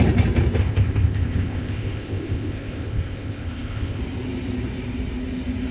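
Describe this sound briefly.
DB Cargo Class 193 Siemens Vectron electric locomotive approaching with a long intermodal freight train of trailers on pocket wagons. A rising rumble carries a few steady whining tones as the locomotive nears.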